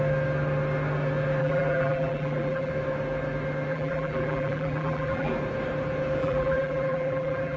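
Ship's anchor windlass heaving in the anchor chain: a loud, steady machinery hum with a strong constant tone, unchanging throughout.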